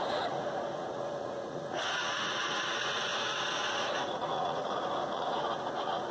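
Sawyer robot arm's joint motors whirring as the arm moves through a motion, with a louder, brighter stretch of whirring from about one and a half seconds in until about three and a half seconds in.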